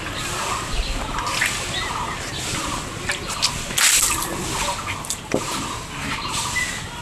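Small splashes and drips of water being handled in an aluminium bowl, with one brief loud splash about four seconds in as the bowl is tipped.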